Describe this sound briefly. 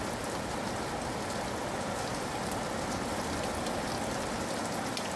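Steady rain, an even hiss with scattered drop ticks.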